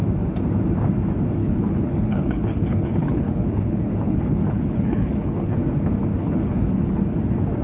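Steady cabin noise inside a Boeing 737-700 on landing approach with flaps extended: the even, low drone of its CFM56 engines and the airflow over the airframe.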